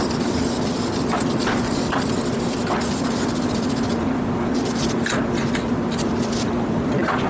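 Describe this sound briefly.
Aerosol spray can of white paint hissing as paint is sprayed onto a plastic helmet shell, with a few light clicks and a steady low hum underneath.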